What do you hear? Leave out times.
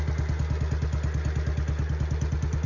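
1957 Matchless G3LS 350's single-cylinder four-stroke engine running steadily at idle, with no revving.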